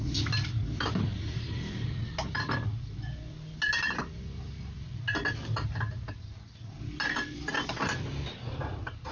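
Glass soft-drink bottles clinking against one another as they are shifted and rearranged in a crate: about a dozen sharp, ringing clinks at uneven intervals, over a steady low hum.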